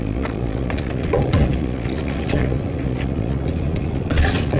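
Biting into and chewing a fried chicken sandwich: a few short, sharp crunching and mouth sounds over a low background.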